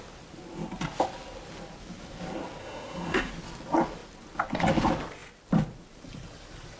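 Threaded inserts being screwed into a solid walnut cabinet with a hex key: scattered taps, clicks and knocks of the metal key and hands against the wood, louder and more frequent in the second half.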